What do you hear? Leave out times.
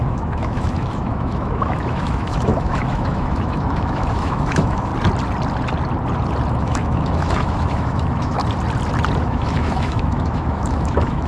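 Water gurgling and lapping against a kayak's hull.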